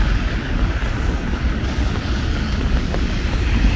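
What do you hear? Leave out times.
Steady rain pattering on an umbrella, with scattered sharper drop ticks.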